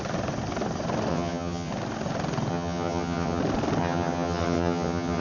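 Bell 412 twin-turbine helicopter hovering just above a helideck and settling onto its skids. Loud, steady rotor chop, with a high steady turbine whine over it.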